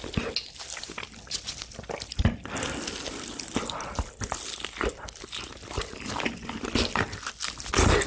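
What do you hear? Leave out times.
Close-miked eating sounds: biting and chewing pork back ribs and braised kimchi, a dense run of irregular clicks and smacks.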